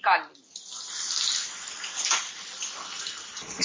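Arbi leaf koftas sizzling as they shallow-fry in oil in a nonstick pan, a steady high hiss, with one sharp click about two seconds in as they are turned and lifted out. The koftas are fried crisp.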